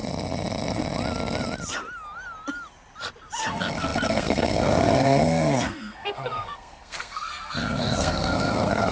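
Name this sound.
cat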